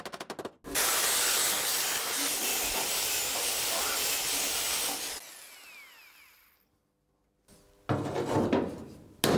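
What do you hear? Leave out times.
A Dremel rotary tool with a small cut-off disc whines steadily as it cuts into the steel of the door-hinge mount.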